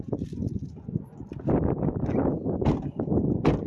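Rustling of a phone being handled and shuffling steps as a person climbs out of a car and walks along it, with a sharp thump near the end.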